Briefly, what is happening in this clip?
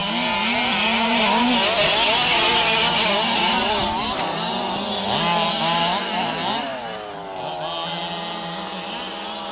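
Several 1/5-scale gas RC trucks' small two-stroke engines revving up and down together as they race on dirt, their pitches rising and falling against each other.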